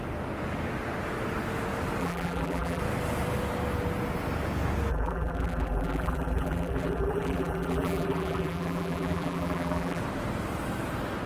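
Shipyard ambience: a steady mechanical hum with a low rumble that swells in the middle, and a faint whine that wavers slightly in pitch.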